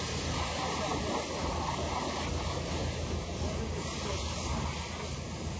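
Pressure-washer lances spraying high-pressure water onto a car's bodywork and wheels: a steady, unbroken rush of spray.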